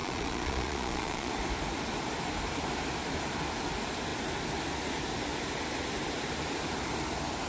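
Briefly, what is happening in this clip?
Rocky forest creek rushing steadily over stones and small cascades, a constant even rush of running water.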